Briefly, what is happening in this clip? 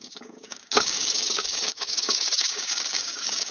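Handheld butane gas torch burning with a steady hiss as its flame scorches a wooden handle.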